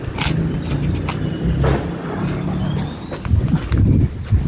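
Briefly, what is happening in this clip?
Asian palm civet snuffling and nosing at the ground close by: a low, rumbling, noisy sound with a few soft clicks.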